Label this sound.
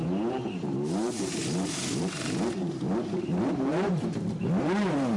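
racing car engine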